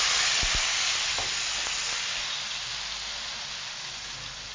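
Wet green herb paste of coriander, mint, dill and green chillies sizzling and steaming in a very hot frying pan: a loud hiss that slowly dies down as the pan cools under the wet mixture. A couple of light knocks about half a second in.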